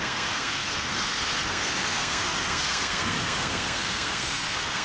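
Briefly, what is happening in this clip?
Fiber laser tube cutting machine cutting a round metal tube: a loud, steady hiss of the assist-gas jet at the cutting head as the beam burns through the wall, with no breaks.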